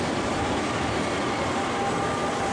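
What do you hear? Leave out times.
A train rolling on rails: a steady, loud noise of wheels and rail cars.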